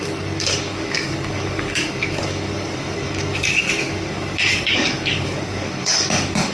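A few sharp clicks and taps of an egg being cracked open over a plastic bowl of batter and the shell handled, with two louder knocks in the second half.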